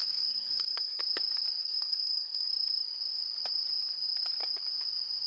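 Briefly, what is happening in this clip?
Crickets trilling in one steady, unbroken high-pitched chorus, with light scattered clicks over it.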